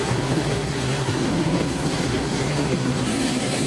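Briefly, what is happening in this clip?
Freight train cars of mixed types (tank cars, boxcars, covered hoppers) rolling past on steel wheels: a continuous heavy rumble of wheels on rail.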